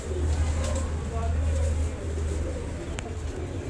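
Teddy pigeons cooing, a low steady coo through the first half, with a single sharp click about three seconds in.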